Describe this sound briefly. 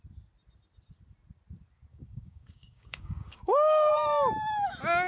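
Wind rumbling on the microphone.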